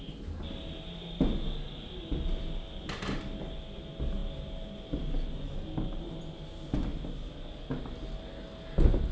basel, dreispitz, shift festival, installation in zugwagon 01
soundmap international
social ambiences/ listen to the people - in & outdoor nearfield recordings